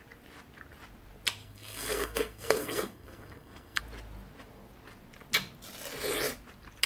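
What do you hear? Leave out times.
Crisp, juicy crunching of watermelon flesh bitten off near the rind, with chewing.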